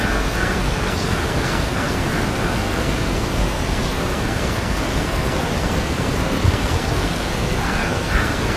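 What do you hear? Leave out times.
Steady, even noise hiss of a poor recording.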